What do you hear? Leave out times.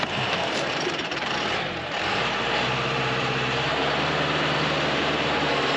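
John Deere 5090E tractor's four-cylinder diesel engine running under load as its front loader bucket pushes into a pile of dead tree wood, with scattered cracks and knocks from the wood.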